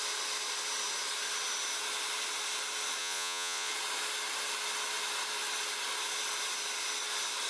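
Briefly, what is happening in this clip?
Electric rotary tool running steadily with an abrasive drum grinding down a small wooden stick held against it: a constant motor whine over the even hiss of abrasive on wood.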